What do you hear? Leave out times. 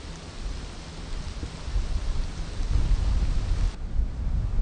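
Steady rain falling, a dense even hiss, with wind rumbling on the microphone.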